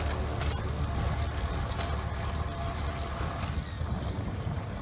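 Steady low rumble of a moving vehicle's engine and tyres on the road, heard from on board, with a few short knocks.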